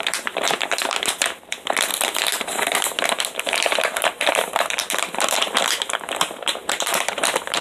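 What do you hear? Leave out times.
Silver foil packaging bag crinkling and crackling as it is handled and opened.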